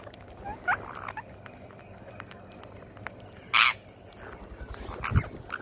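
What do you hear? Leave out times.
A flock of rose-ringed parakeets feeding on rice grains on concrete: scattered light pecking clicks and short chirping calls throughout.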